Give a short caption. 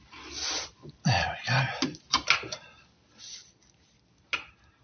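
Irregular clicks and metal knocks of a socket and breaker bar turning a tight 24 mm bolt as the new rear lower shock bush is drawn into its mounting.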